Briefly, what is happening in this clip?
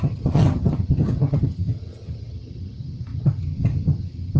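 Rubber seal plug being worked out of the tailshaft housing of a Tremec TKO 600 transmission with hands and needle-nose pliers: irregular clicks, taps and scrapes of handling, in two short clusters.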